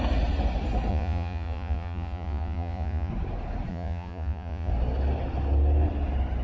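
Low, steady rumble of car engines, with one growing louder about five and a half seconds in.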